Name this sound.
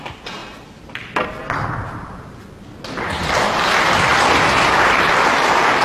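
applause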